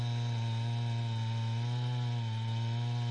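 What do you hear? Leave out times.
Jonsered CS 2172 W two-stroke chainsaw with Stihl RS chain running loud and steady while cutting through a large red oak log. The engine pitch sags and recovers under the load.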